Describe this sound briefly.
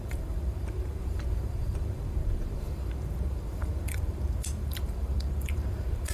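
Close-miked chewing of a pani puri (golgappa): soft, wet chewing with scattered small mouth clicks.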